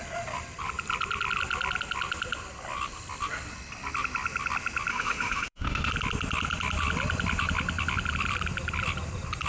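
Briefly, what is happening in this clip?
A background chorus of trilling animal calls.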